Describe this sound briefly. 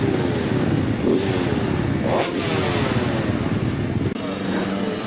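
Several off-road motorcycle engines running and revving together, with overlapping engine notes rising and falling.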